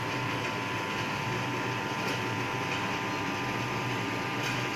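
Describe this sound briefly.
Camphor tablet packaging machine with a vibratory bowl feeder running: a steady mechanical clatter and hum with a constant high whine.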